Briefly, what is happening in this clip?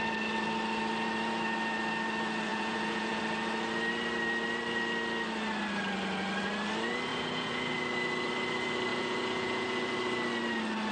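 Big-block 454 Chevrolet V8 in a wooden drag boat, exhausting through Bassett headers and running hard at high, steady revs.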